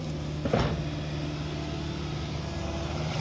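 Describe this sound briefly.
Caterpillar mini excavator's diesel engine running steadily as it digs, its note swelling and easing as the hydraulics take load, with three sharp knocks spread through.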